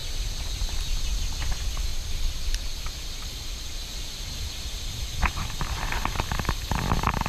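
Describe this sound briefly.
Outdoor forest ambience: a steady high-pitched drone over a low rumble.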